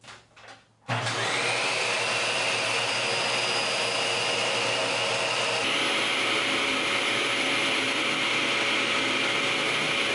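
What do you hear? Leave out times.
A knock as wooden boards are handled.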